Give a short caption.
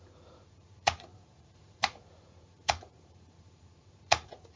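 Keys on a Commodore 64 keyboard pressed one at a time.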